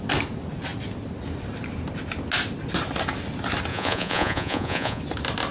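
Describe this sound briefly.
Stiff printed card being handled, folded and pushed together by hand: irregular crisp clicks, taps and paper rustles, a few of them sharper and louder.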